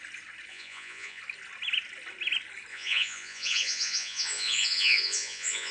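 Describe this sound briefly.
Several birds calling over a steady high hiss.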